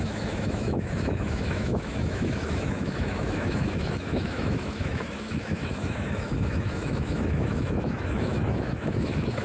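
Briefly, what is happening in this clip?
Wind buffeting the microphone and tyres rolling over a packed dirt trail as a mountain bike descends at speed, with the bike knocking and rattling over bumps throughout.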